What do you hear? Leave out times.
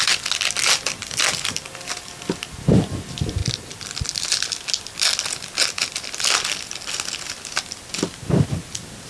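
Trading-card pack wrappers crinkling and tearing as the packs are handled and ripped open by hand.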